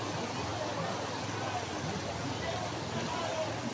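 A motor vehicle engine running steadily through a flooded street, a low hum under the voices of people around it.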